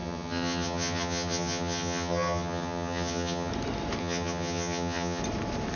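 Black sesame seeds sprinkled over a plated chicken thigh, heard as a faint scatter of tiny ticks, with a brief squeak about two and a half seconds in.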